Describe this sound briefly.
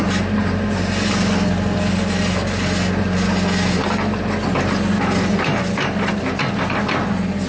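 Hitachi excavator's diesel engine running steadily while its bucket digs wet mud out of a drainage ditch.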